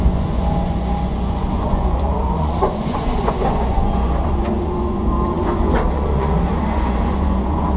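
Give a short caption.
Komatsu PC160 hydraulic excavator running steadily under digging work, heard from inside the cab: a low engine hum with steady tones that step up and down in pitch as the machine works. A few sharp clunks sound along the way.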